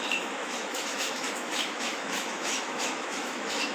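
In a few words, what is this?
fish scaling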